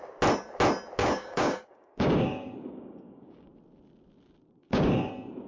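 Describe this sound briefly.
Sig P365 SAS 9mm micro-compact pistol with a ported barrel and slide firing about nine shots, each with a short ringing tail.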